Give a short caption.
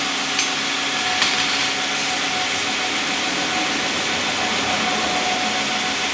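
2010 Toyota Camry's 3.5-litre V6 (2GR-FE) idling steadily, heard from in front of the car through the closed hood and pretty quiet.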